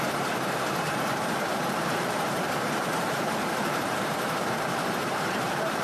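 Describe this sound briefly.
Sawmill machinery running at a steady pitch and level, with no cut being made.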